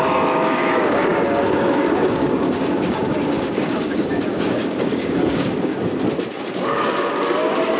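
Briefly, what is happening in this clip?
Train horn blowing chords in blasts over the steady rumble and clickety-clack of the passenger cars on the rails. The blasts run long, long, short, long.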